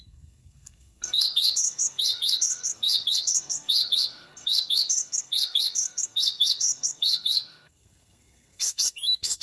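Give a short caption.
Cinereous tit (gelatik batu) singing loudly.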